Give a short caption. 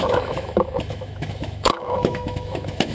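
Paintball gunfire: sharp pops at irregular intervals, some single and some in quick clusters.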